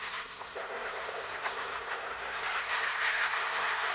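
Garden hose spraying water onto hanging chest waders to rinse them off: a steady hiss of spray and splatter, growing a little louder about halfway through.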